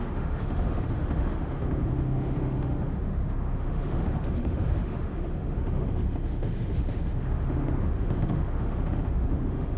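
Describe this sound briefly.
Steady low rumble of a small fishing boat's engine idling, mixed with wind on the microphone.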